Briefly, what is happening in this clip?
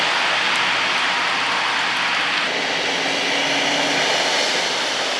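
Steady rushing noise of floodwater under a vehicle.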